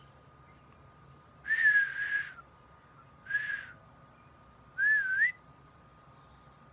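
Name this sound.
whistling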